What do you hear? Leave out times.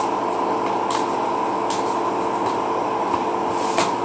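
A steady mechanical hum holding a few fixed tones, such as a fan or appliance running, with faint, irregular ticks of playing cards being handled and one sharper click late on.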